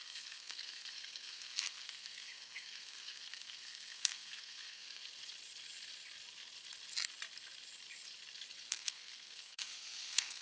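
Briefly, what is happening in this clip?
Hand food preparation on a wooden cutting board: faint rustling and small clicks as kaffir lime leaves are torn and garlic cloves peeled.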